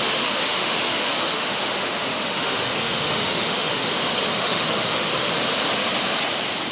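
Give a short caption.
Small ocean surf breaking and washing up the beach in a steady rushing hiss.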